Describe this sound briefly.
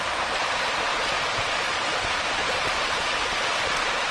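Steady, even rushing hiss with no tune or beat.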